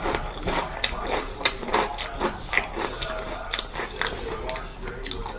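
A person chewing a jalapeño stuffed with cream cheese and coated in crushed Takis chips: many quick, irregular crunches from the mouth.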